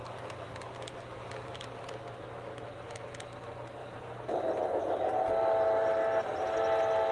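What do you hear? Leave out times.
HO-scale model train running on track, with a steady hum and small clicks from the rolling cars.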